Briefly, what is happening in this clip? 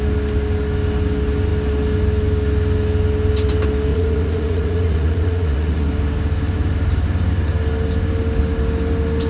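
Inside a diesel passenger train pulling away: a steady low rumble, with an engine and transmission tone that rises slowly and evenly in pitch as the train gathers speed.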